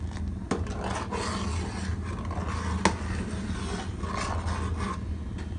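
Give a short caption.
Steel ladle stirring milk at the boil in a steel pot, scraping along the pot with a few sharp clinks, over a steady low hum.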